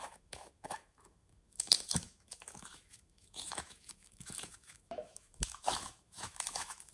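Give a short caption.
Hands squeezing and pressing glossy slime: an irregular string of sharp, wet clicks and crackling pops as air pockets burst.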